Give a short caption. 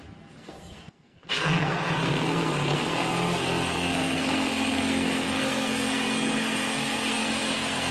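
Yellow cordless reciprocating saw cutting through a sheet of plywood.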